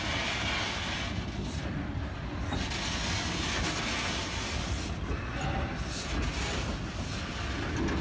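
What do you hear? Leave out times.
C17-class 4-8-0 steam locomotive and its water tank wagon moving past at shunting speed. Steel wheels keep up a steady rumble and click over the rail joints, with a few brief clanks.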